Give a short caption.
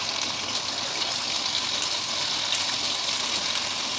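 Food frying in hot oil.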